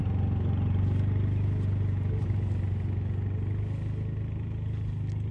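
Small four-wheeler ATV engine running steadily as it drives off across the grass, gradually getting quieter as it pulls away.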